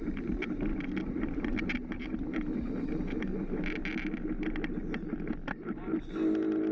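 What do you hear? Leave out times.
Electric drive motor of a small Power Racing Series kart whining as it laps, heard from on board.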